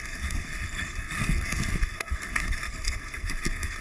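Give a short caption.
Mountain bike ridden over snow, heard from a camera on the rider: an uneven rumble of the tyres and frame with wind buffeting the microphone, and a few sharp knocks as the bike goes over bumps.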